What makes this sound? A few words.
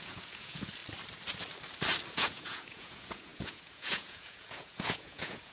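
footsteps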